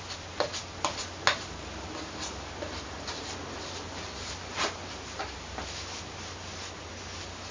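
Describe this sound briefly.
Chip brush spreading wet epoxy on a surfboard.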